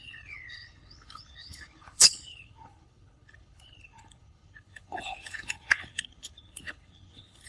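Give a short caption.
Small birds chirping in the background, with scattered clicks and rustles.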